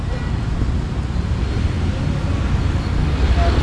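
Roadside traffic noise on a town street: motor vehicles running past with a steady low rumble that grows somewhat louder near the end as one comes closer.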